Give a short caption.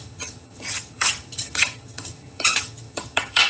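Metal utensil clinking and scraping against a stainless steel mixing bowl as dry flour and spices are stirred together, in irregular ticks with a few sharper knocks.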